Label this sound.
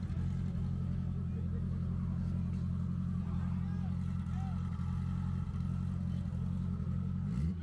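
car engine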